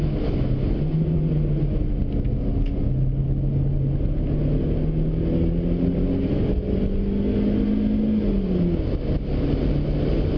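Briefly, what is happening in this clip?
Turbocharged Datsun Bluebird race car's four-cylinder engine heard from inside the cabin under hard driving.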